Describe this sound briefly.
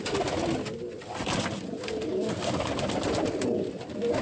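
Many domestic pigeons (Ödemiş dolap breed) cooing together in a small loft, with short bursts of wing flapping now and then.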